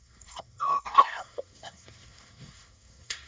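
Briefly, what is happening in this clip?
Puppies whining and yipping while they play-wrestle.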